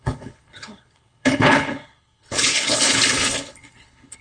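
Light knocks of a kitchen knife on a wooden chopping board and one louder knock, then a kitchen tap runs into a steel sink for about a second.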